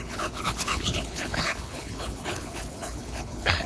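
A dog panting in quick, even breaths. A brief sharp noise cuts in about three and a half seconds in.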